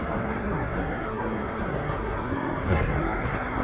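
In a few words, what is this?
waterfall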